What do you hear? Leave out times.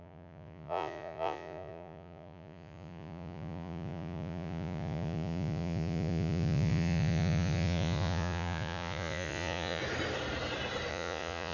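Metra train horn sounds two short blasts.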